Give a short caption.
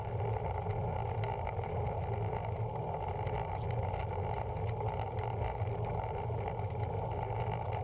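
Steady rush of wind buffeting a bike-mounted camera's microphone while riding a road bike.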